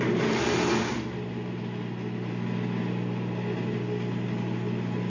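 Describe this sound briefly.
Industrial overlock sewing machine.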